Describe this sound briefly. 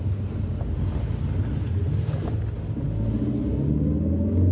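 A vehicle's engine running while driving, a low rumble whose pitch rises and falls with speed.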